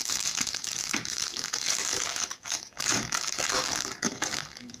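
Foil trading-card packet being torn open and crinkled by hand: a dense crackling rustle, a brief gap just before three seconds in, then a second burst that dies away near the end.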